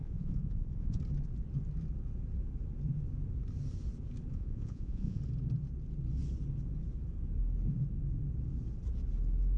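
Cabin noise of a BMW X4 M40i crawling slowly over a sand-and-clay off-road course: a steady low rumble of the turbocharged straight-six and the tyres on the dirt, with faint ticks and knocks. It swells louder for the last second or two.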